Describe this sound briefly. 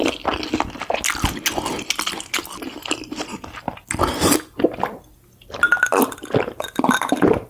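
Close-miked chewing of spicy stir-fried baby octopus and beef intestines, with many short wet mouth clicks.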